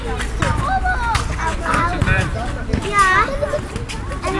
Voordijk, Abcoude, Netherlands - Children playing at local playground
Recorded with two DPA's 4061 as a binaural setup/format.